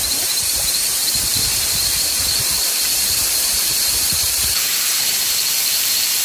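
Forest ambience: insects trilling steadily at a high pitch over an even hiss.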